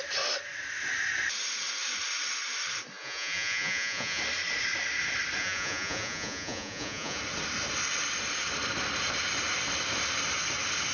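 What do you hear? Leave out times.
Two-foot narrow-gauge steam locomotive hissing loudly as steam escapes from around its cylinders.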